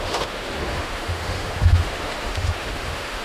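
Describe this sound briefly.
A shallow river rushing steadily over gravel, with low bumps of handling on the microphone.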